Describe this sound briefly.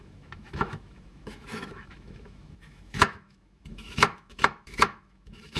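Kitchen knife slicing king oyster mushroom, Korean zucchini and onion on a wooden cutting board: sharp knocks of the blade on the board.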